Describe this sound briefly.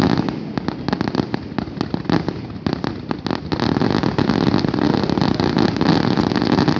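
Fireworks display firing a continuous barrage: a dense, unbroken run of bangs and crackling with no pauses.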